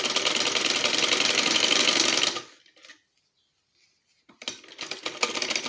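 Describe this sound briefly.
Vintage straight-stitch sewing machine stitching a seam through cotton cloth in two runs.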